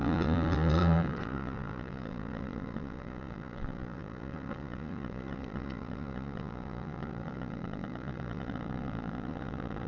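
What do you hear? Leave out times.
Vintage two-stroke scooter engine running on the move, with wind and road noise.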